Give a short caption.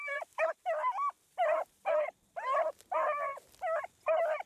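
Beagles baying in quick runs of short, high bays as they trail a rabbit through brush.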